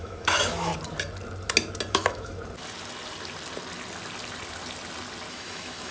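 Metal spoon stirring thick chicken gravy in a pot, scraping and clinking against the pot in a few strokes over the first three seconds. After that only a faint steady hiss remains.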